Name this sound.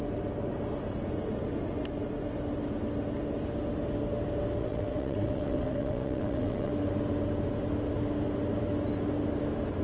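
locomotive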